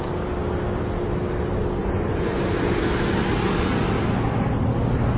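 Steady outdoor traffic roar with a low rumble and a faint steady hum, swelling about halfway through as a vehicle goes by.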